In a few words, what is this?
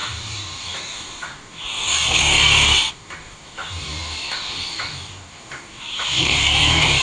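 dog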